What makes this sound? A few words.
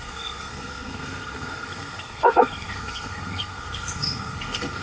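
animal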